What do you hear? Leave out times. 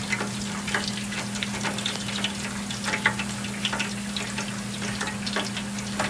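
Hush puppies frying in hot oil in an electric deep fryer: a steady, dense crackle of popping oil over a low hum.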